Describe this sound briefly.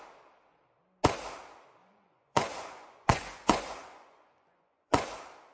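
Seven single shots from a 9mm CZ 75 Shadow pistol, fired one at a time at uneven intervals.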